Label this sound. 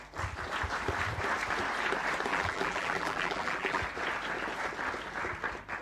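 audience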